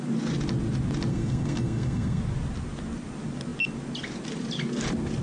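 Steady low rumble in the background, with a few short high chirps from sparrows; the clearest chirp comes about three and a half seconds in.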